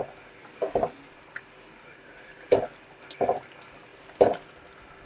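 Thick soy-sauce chicken gravy simmering in the pan, with about six soft, irregularly spaced bubble pops.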